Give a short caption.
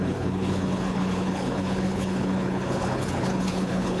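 John Deere zero-turn riding mower with a rear grass bagger, its engine running steadily while mowing.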